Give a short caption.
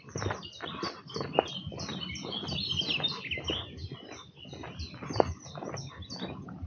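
Spring birdsong, with several small birds chirping and singing continuously, over soft, irregular footsteps on a path.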